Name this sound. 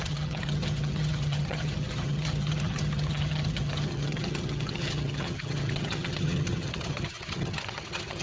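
fire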